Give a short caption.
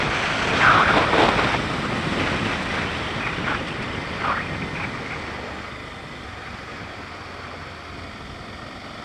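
BMW G650GS single-cylinder engine running while riding, mixed with heavy wind and road rush on the microphone.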